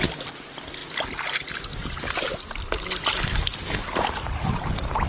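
Irregular splashing and sloshing of feet in waders wading through shallow river water.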